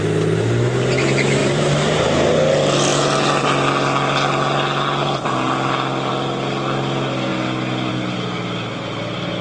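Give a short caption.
Two street-race cars accelerating hard away from a standing start, their engines running at high revs and stepping through several gear changes.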